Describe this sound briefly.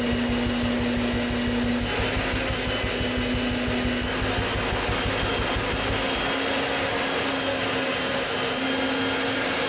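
Force II cellulose insulation blowing machine winding up.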